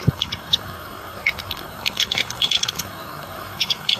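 Computer keyboard typing: faint, irregular clusters of key clicks with short pauses between them.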